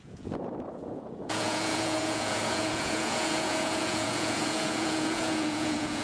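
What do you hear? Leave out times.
A heavy vehicle's engine running steadily.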